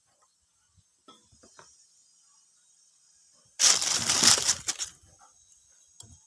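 Parts of a dismantled Makita 9527NB angle grinder, its armature and bearing plate, being handled on a wooden bench: a few light clicks, then a loud scrape lasting over a second around the middle.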